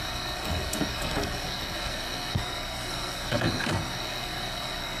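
A sharp click about two and a half seconds in, then a short clatter of knocks near four seconds, as gear is handled against the side of a boat, over a steady background with a thin high insect-like tone.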